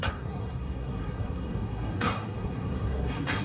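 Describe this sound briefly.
Metal spatulas striking and scraping a large iron tawa in irregular clanks over a steady sizzle of fish frying.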